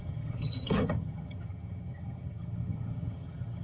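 A portable fridge's alarm beeper gives one short high beep, then a sharp snap about a second in as the buzzer is pulled off the control board with pliers, which silences the beeping. After that only a low steady hum remains.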